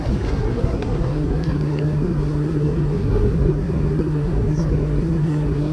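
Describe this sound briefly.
Steady low engine drone.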